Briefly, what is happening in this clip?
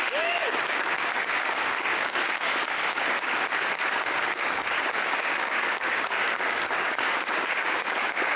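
Audience applauding, a long steady round of clapping.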